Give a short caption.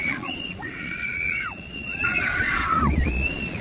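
Several riders screaming and whooping with excitement on a water-park raft slide, their cries overlapping throughout.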